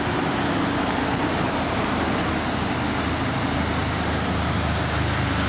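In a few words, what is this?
dump truck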